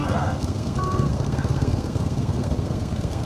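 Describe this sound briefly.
Steady low rumble of motorbike engines and wind on the microphone, alongside a racing bullock cart.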